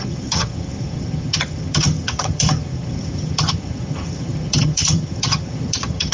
Sonido #10 - Teclado
Teclado beat field-recording pc teclado keyboard loop ambient noise typing sound
typing, ambient, sound, noise, keyboard, loop, pc